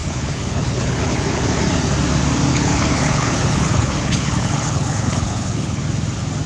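A road vehicle passing, its engine and tyre noise swelling to a peak about halfway through and then fading, over a steady rushing background.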